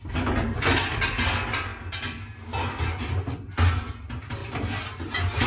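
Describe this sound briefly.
The 1969 Mustang fastback's sheet-metal rear package tray being shifted and worked into place, clattering and scraping against the car's body and roll bar in an uneven run of knocks.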